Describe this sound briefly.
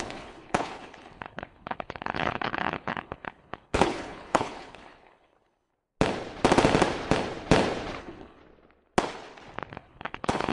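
Aerial fireworks shells bursting in quick succession: booms overlaid with dense crackling. The sound breaks off abruptly a few times before starting again.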